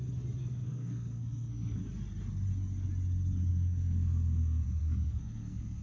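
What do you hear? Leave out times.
Heavy diesel machinery, a whole-tree chipper being fed by a knuckleboom loader, running with a steady low drone.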